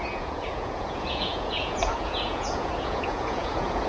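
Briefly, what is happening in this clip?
Steady rush of a river flowing.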